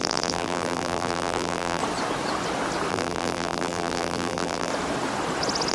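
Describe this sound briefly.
Waterfall pouring steadily, a continuous rushing noise.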